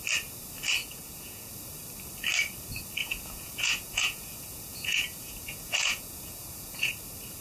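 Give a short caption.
Plastic Meilong speedcube having its faces turned by hand, scrambling it.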